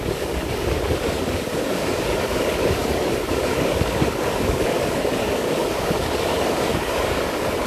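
Ocean surf breaking and washing up a sandy beach in a steady wash, with wind buffeting the microphone.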